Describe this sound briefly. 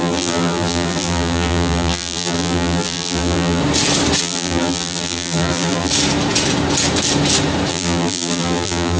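Small dried items clicking and rattling against a plate as fingers sort through them, in irregular light taps with a few sharper clicks, over a steady low hum.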